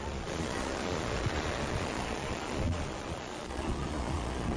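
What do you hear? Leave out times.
Sea surf washing onto the shore, with wind buffeting the microphone in low, uneven gusts.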